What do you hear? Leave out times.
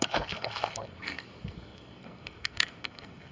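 A short splash and scuffle as a bluegill is released into the pond.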